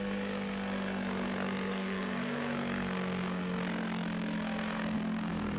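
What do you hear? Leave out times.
Modified-class 16 hp garden tractor engine running hard under load during a pull.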